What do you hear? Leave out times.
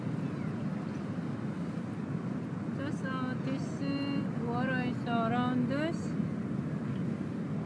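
Steady low rumbling background noise.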